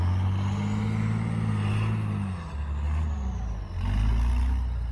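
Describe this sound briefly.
Trial truck's engine revving hard under load as it climbs a muddy bank.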